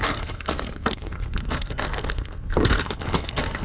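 Close handling noise: rapid crinkling and clicking over a steady low rumble.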